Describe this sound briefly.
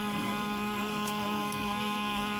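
Automatic wire-fed arc welding on a pulley's inner circular seam: a steady electrical hum and buzz from the welding arc and machine, with a scatter of irregular sharp crackles.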